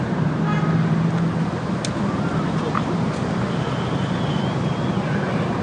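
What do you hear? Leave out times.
Outdoor city ambience: a steady hum of distant road traffic.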